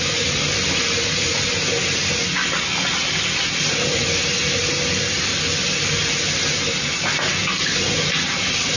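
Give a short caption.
Bathroom tap running steadily into a sink while a man splashes water on his face, rinsing shaving lather off between shaving passes, with a few brief splashes.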